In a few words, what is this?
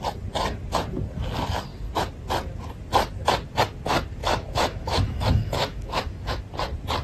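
dog snoring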